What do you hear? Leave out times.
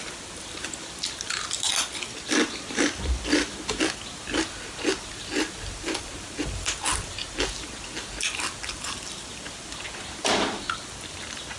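Close-up eating sounds: a long irregular run of crisp crunches and chewing as potato chips and pork curry with rice are bitten and chewed.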